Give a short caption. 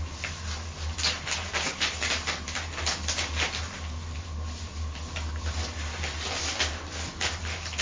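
Cotton de Tulear puppies moving about on newspapers and bedding.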